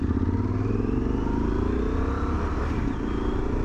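Yamaha Super Tenere's 1200 cc parallel-twin engine accelerating as the motorcycle is ridden. Its note rises, dips briefly about three seconds in, then rises again.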